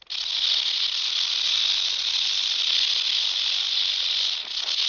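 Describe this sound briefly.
Rattlesnake shaking its tail rattle in a continuous high buzz, the snake's warning rattle.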